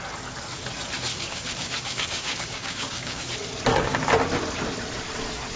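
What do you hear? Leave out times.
Water spraying from a sink sprayer over red scallop shells while they are scrubbed with a brush, with a few knocks of shell.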